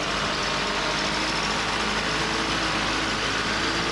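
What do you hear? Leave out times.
Isuzu ELF dump truck's diesel engine running as the laden truck drives toward the listener. Its pitch wavers up and down, and it grows steadily louder as the truck draws near.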